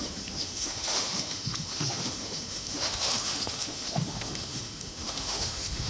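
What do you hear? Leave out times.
Sea water splashing and lapping, with irregular splashes from a person swimming at the surface.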